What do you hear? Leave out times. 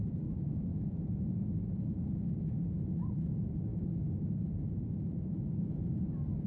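Steady, loud cabin noise of a Boeing 737 jet airliner climbing after takeoff: engines at climb power and rushing airflow heard from a window seat over the wing, a dense low sound that does not change.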